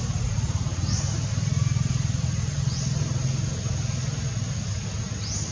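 Outdoor ambience: a steady low rumble under a high, thin insect drone, with three short rising chirps spread through it.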